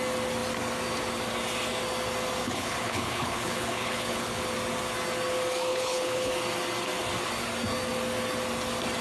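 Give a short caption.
Vacuum cleaner running steadily, a constant hum over its rushing air.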